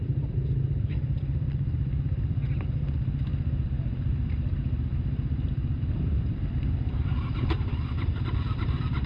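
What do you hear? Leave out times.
Motorcycle engine running at low speed and idling.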